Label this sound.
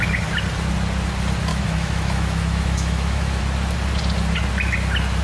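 bulbul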